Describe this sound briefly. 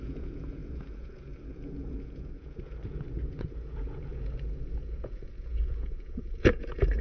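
Muffled underwater sound from a camera in a waterproof housing: a steady low rumble with gurgling water movement, broken by a handful of sharp clicks and knocks.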